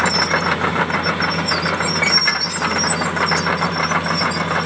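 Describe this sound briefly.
Hitachi hydraulic excavator travelling on its steel tracks: the diesel engine runs steadily under a clattering of track links, with a thin high-pitched squeal over it.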